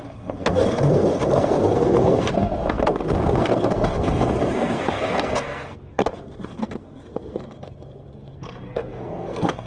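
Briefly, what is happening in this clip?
Skateboard wheels rolling on concrete in four separate runs, each a long stretch of rolling noise with sharp clacks of the board striking the ground, and quieter pauses between runs.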